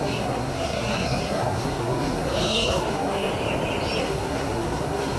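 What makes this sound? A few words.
bird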